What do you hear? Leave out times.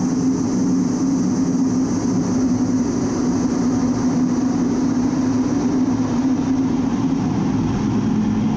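Steady cockpit noise of an A-10 Thunderbolt II in flight: its twin TF34 turbofan engines and rushing air make a constant loud drone. A low hum sits under a hiss, and the noise swells and eases slightly a few times as the jet manoeuvres.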